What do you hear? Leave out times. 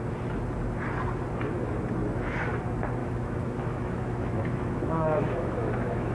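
A person taking a few deep breaths in and out, as if being listened to through a stethoscope, over a steady low hum.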